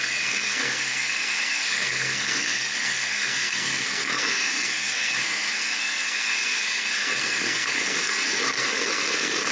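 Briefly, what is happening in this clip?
Electric hand mixer running steadily, its twin beaters whisking butter, egg and sugar cake batter in a bowl.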